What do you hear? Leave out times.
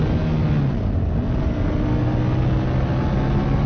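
Triumph Tiger 850 Sport's inline three-cylinder engine under hard riding.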